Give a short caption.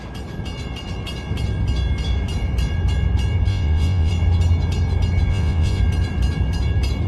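Railroad grade-crossing warning bell ringing with rapid, evenly spaced strokes.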